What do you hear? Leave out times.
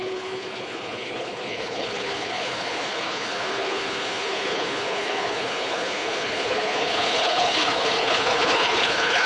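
Airbus A300-600R jet engines whining and growing steadily louder as the airliner taxis onto the runway.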